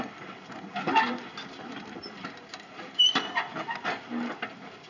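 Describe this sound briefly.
Horse-drawn metal packer roller clanking and rattling as it rolls over the tilled, freshly sown soil: irregular metallic knocks and clicks from the drum and its frame.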